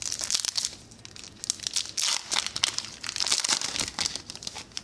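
The foil wrapper of a 2018 Topps Gallery baseball card pack being torn open and crinkled by hand, in two spells of crinkling: a short one at the start and a longer one through the middle.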